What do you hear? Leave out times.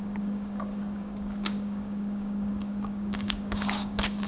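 A steady low hum throughout.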